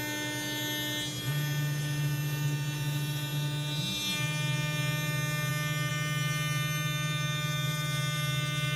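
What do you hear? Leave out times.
CNC router spindle running as its bit cuts along the edge of a 3/4-inch walnut workpiece.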